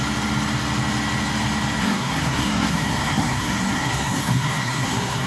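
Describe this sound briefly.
Maxxi Bimo 102 rice combine harvester's diesel engine running steadily at an even pitch as the tracked machine drives slowly forward.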